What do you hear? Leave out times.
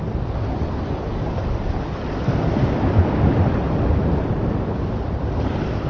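Ocean surf washing against jetty rocks, with wind rumbling on the microphone.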